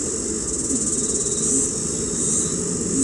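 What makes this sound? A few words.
insect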